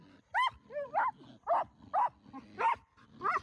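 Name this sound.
dog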